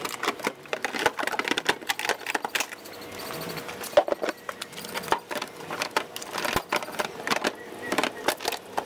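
Irregular clicks, knocks and rattles of a motorcycle's hard pannier case being handled and fitted onto its luggage rack.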